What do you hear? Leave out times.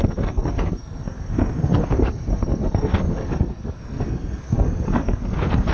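Wind buffeting the microphone as the camera moves along with a rider on an electric unicycle: a loud, gusty low rumble with frequent irregular knocks.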